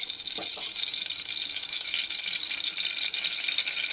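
Steady hiss of a lit gas stove burner heating an aluminium pressure cooker with a little oil in it.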